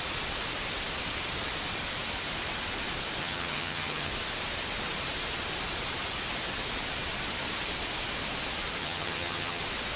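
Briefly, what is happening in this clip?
Steady static hiss with no other sound.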